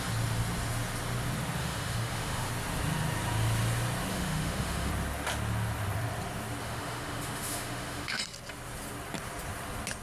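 Hot-air rework station blowing steadily on a phone circuit board to heat and lift a soldered IC, a low hum under the rush of air. From about eight seconds in come a few sharp clicks and taps.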